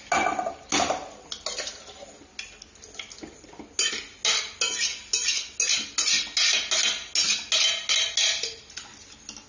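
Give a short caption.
Metal pots and utensils knocking and clinking.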